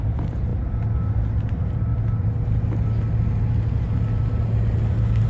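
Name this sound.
traffic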